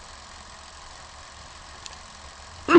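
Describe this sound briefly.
Steady low hum and hiss of background noise.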